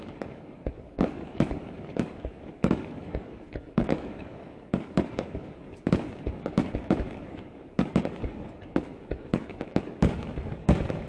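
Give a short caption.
Aerial fireworks shells bursting in a rapid barrage.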